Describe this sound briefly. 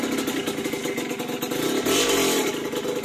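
Motorcycle engine running under way, its pitch rising and falling several times as it revs up and eases off.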